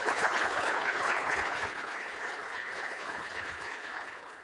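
Audience applauding, loudest at the start and dying away toward the end.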